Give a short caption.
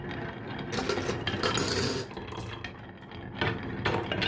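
Glass marbles rolling down a wooden serpentine marble track, rattling in the carved grooves with many irregular clicks and clacks as they bang against the wooden bends.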